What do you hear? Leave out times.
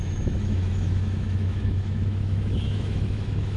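A motor vehicle's engine runs, with road and traffic noise, as heard from a moving vehicle.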